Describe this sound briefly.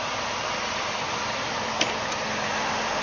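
Inside a semi truck's cab under way: the engine running with steady tyre and road noise on a wet road.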